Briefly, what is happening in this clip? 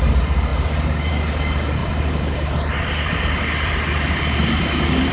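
Fire engine's engine running steadily at the scene, a low drone, under a hiss.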